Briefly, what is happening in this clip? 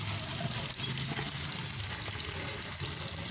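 Potato slices frying in hot oil in a wok: a steady sizzling hiss with small scattered pops.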